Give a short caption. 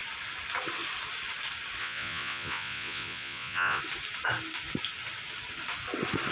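Chopped red onion and cumin seeds sizzling in hot oil in a non-stick frying pan, with a few light clicks.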